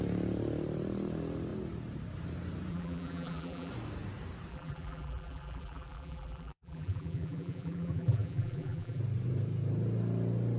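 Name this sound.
motor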